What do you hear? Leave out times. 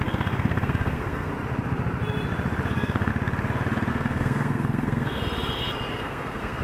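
Motorcycle engine running in slow stop-and-go traffic.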